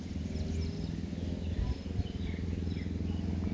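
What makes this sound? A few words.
bird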